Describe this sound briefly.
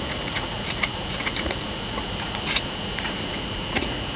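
Scattered small metallic clicks and taps of tweezers against an angle grinder's armature and gear housing as they are handled, over a faint steady high-pitched hum.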